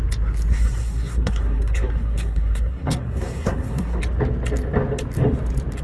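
Cooked seafood shell being cracked and picked apart by hand, a run of sharp crackles and clicks, with wet chewing and lip smacks from about halfway through. A steady low rumble runs underneath.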